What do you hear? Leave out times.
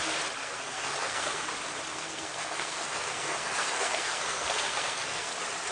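Sea water rushing and splashing past the hull of an 11 m sailboat under way in rough seas.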